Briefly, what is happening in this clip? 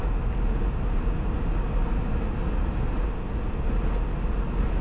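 A car travelling at freeway speed: a steady rumble of tyre, road and wind noise, heaviest in the low end, with a faint constant hum on top and no change in pace.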